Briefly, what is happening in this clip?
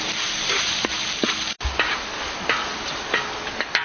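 A spice paste with chilies and leaves sizzling and frying in a large metal wok while a wooden spatula stirs and scrapes it, with scattered sharp knocks of the spatula on the pan.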